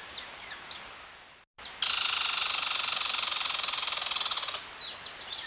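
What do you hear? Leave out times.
A recording of many small birds chirping, looped over and over.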